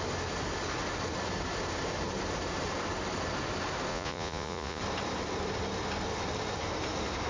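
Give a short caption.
Werkspoor drop-valve stationary steam engine with Meier-Mattern hydraulic valve gear running steadily amid other sugar-mill machinery: a loud, continuous mechanical din with a steady low hum. The tone of the noise changes a few times.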